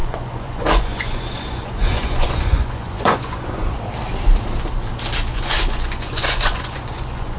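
Foil wrapper of a Crown Royale basketball card pack being torn open and crinkled by hand: faint, scattered rips and crinkles, thickest about five to six and a half seconds in.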